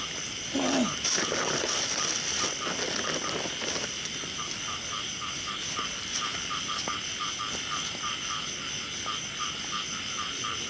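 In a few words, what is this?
frogs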